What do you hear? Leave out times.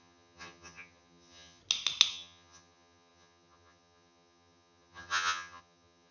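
Clicks and snaps of small plastic makeup cases being handled and opened, with several short bursts of scraping as the contents are scraped out of the plastic.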